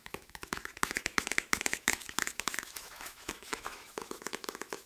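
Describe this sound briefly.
Fingers tapping and handling a paperback book close to the microphone: many quick, irregular taps and light crinkling of the cover.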